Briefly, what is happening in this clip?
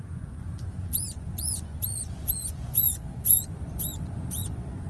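Baby field mouse squeaking.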